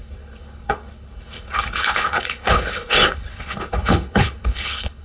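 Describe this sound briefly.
Sheets of white paper handled on a craft mat: lifted, rustled and set back down, with several sharp knocks.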